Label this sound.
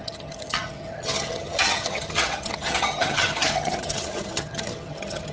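plastic wrapper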